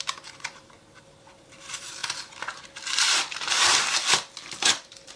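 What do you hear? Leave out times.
Plastic food packaging being handled and crumpled: a run of light clicks and crackles.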